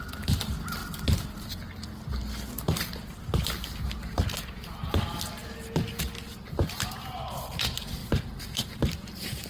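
Dry twigs and thin branches snapping and cracking as they are broken off a small tree by hand: more than a dozen sharp cracks at irregular intervals.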